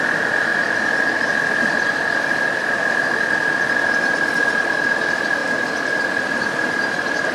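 Camera drone hovering: its motors and propellers give a steady high whine over a constant hiss.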